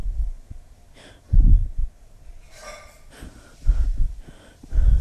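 A person breathing heavily close to the microphone: several low puffs of breath about a second apart, with a short hiss about three seconds in.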